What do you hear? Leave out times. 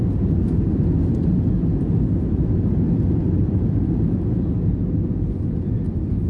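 Loud, steady low rumble inside an airliner's cabin during the landing rollout, spoilers raised: engine noise and the wheels running on the runway.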